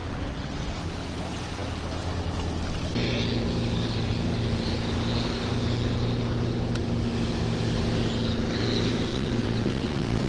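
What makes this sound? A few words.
boat engine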